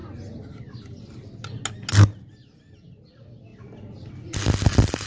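Stick (arc) welding a drive sprocket onto its axle: a few short crackling arc strikes about two seconds in, then a loud, steady crackling hiss of the arc from about four and a half seconds in.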